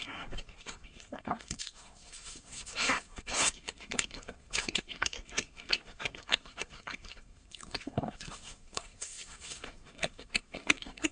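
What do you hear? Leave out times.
Close-up eating sounds: biting into and chewing soft, sugar-dusted cream-filled doughnuts, with many small wet mouth clicks and smacks.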